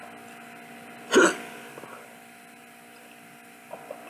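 A single short, sharp hiccup about one and a half seconds in.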